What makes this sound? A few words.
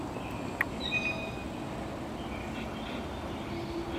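ambient noise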